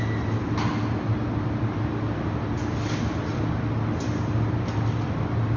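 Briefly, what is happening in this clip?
Steady low hum under scattered clicks and knocks of sheet-metal air-conditioner housing panels being handled and fitted together.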